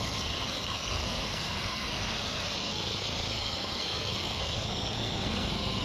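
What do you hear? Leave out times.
Band sawmill running and cutting through logs: a steady machine noise with a high hum from the blade, unbroken throughout.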